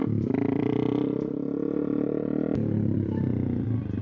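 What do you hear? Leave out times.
Small race motorcycle's engine idling steadily.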